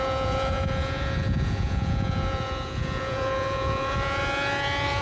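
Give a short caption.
Brushless electric motor (1400 kV) and propeller of a small foam-board RC flying wing, whining steadily in flight. Its pitch shifts slightly now and then as the throttle changes. Wind rumbles on the microphone underneath.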